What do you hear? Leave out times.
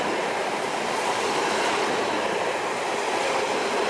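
SNCF BB 67400-class diesel locomotive BB 67590 growing louder as it passes.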